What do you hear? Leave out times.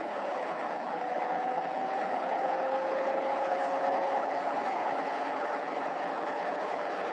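Mercedes-Benz O530 Citaro city bus heard from inside while under way.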